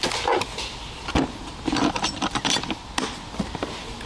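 Small seasoning bottles and containers clinking and knocking together as a hand rummages through a seasoning box, a run of irregular clicks and rattles with a couple of sharper knocks.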